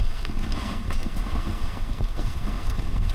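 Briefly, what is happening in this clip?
Irregular sharp knocks and snaps, about a dozen spread unevenly through, over a steady low rumble.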